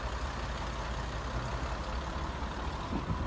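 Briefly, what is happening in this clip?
Diesel engines of a Class 121 'bubble car' railcar, heard from aboard.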